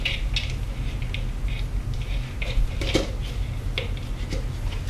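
Thin plastic soda bottle crinkling and ticking as it is handled with a small camera inside it, a scatter of light clicks with one sharper knock about three seconds in.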